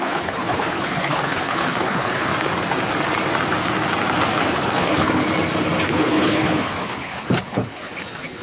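Ford Taurus station wagon driving slowly up a gravel driveway, growing louder as it comes close, then stopping about three-quarters of the way in. A couple of sharp clicks follow as the driver's door is opened.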